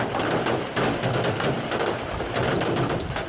Urban, Slovenia - rain on metal porch roof
Sv. Urban church, rain and wind, rain drops on metal porch roof
(PCM D-50)